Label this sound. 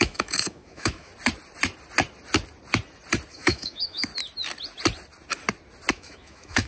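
knife chopping wood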